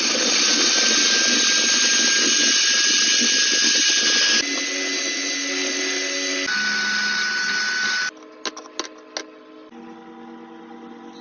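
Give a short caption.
Electric hand mixer whipping a dalgona coffee mixture of instant coffee, sugar, chocolate, hot water and cream, running steadily with a high whine.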